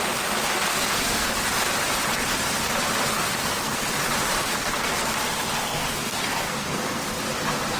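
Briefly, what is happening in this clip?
Crushed ice pouring out of an overhead metal ice chute into plastic bins and a boat's hold: a dense, steady rattling hiss, with a low machine hum underneath.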